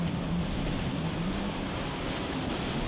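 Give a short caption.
Stand-up jet ski engines running, their pitch rising and falling as the riders work the throttle through the waves, over the steady wash of breaking surf.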